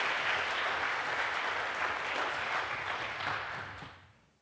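Audience applauding, the clapping dying away about four seconds in.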